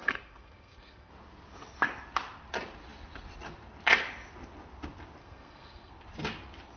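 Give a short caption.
Scattered knocks and clicks of a car door being handled and people moving at it, irregularly spaced.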